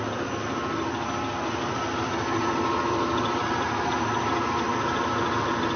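Plastic-processing factory machinery running: a steady mechanical hum with several steady tones over it.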